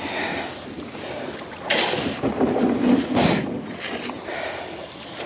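Kayak moving through shallow water, with a few short swishes of water and gear handling, and one sharp knock near the end.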